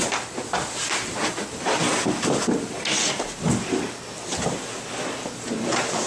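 A string of irregular clicks, knocks and rustles, with one sharper knock about three seconds in: a person shifting and bumping against a leather chair and table close to the microphone.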